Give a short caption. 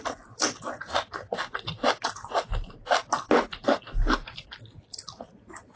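Close-miked chewing and crunching of raw vegetables, petai beans and long beans, eaten with rice and sambal: crisp crunches in irregular bursts throughout.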